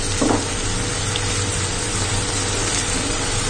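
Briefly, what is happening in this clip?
Prawn and egg masala sizzling in a nonstick kadai while a wooden spatula stirs it, a steady hiss with a few short knocks of the spatula against the pan.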